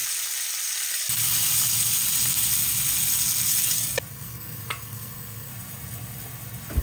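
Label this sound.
frying pan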